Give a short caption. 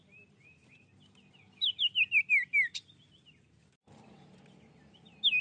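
Common iora (cipoh) singing.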